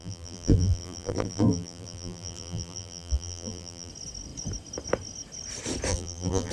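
Steady chorus of insects chirring in a high, rapidly pulsing trill. A few short, soft low thumps come through now and then, the strongest about half a second in.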